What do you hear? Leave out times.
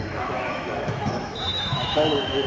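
Volleyball players' voices calling and shouting during a rally, with short high sneaker squeaks on the hardwood court, echoing in a large gym.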